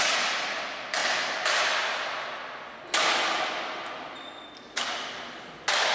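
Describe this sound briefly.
Legionnaires' rifle drill: a series of about fifteen sharp cracks and thuds of rifles being slapped and grounded and boots stamped, some in quick pairs, at irregular intervals. Each strike rings on in a long echo off the church's marble floor and walls.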